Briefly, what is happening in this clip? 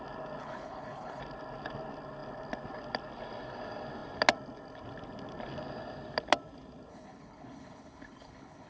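A road bike rolls along a bike lane with a steady whirring rolling noise, and sharp knocks and rattles come through the handlebar-mounted camera over bumps.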